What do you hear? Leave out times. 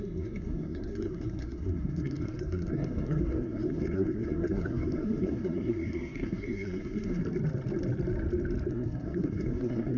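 Muffled underwater sound picked up by a GoPro in its waterproof housing.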